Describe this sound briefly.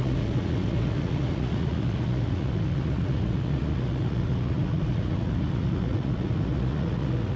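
Ferrari GTC4Lusso's V12 engine together with wind and road noise, heard inside the cabin at close to its top speed of about 335 km/h: a loud, steady, deep rushing drone.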